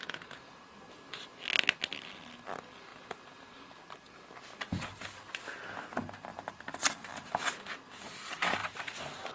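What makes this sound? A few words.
paper pages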